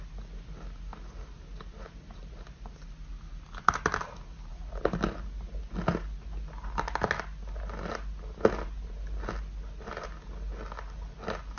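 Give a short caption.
A person biting and chewing pressed edible chalk, starting with a Glinomel «Paris» stick: a long run of crisp crunches, with a few louder snapping bites. A steady low hum runs underneath.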